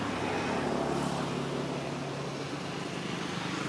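A low, steady engine hum from a motor vehicle running.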